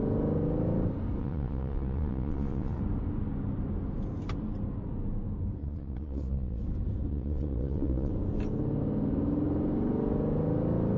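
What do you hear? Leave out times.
Aston Martin Vantage's 4.0-litre twin-turbo V8 running at low revs with a steady rumble.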